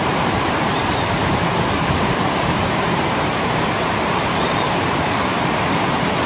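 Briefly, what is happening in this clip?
Steady rushing of stream water.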